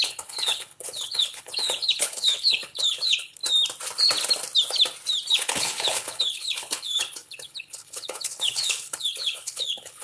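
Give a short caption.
A brood of two-week-old chicks peeping almost without pause: many short, high peeps that slide down in pitch, overlapping one another.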